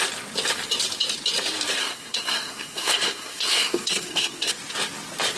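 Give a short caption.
Small whole crabs sizzling in oil in a steel wok as they are stir-fried.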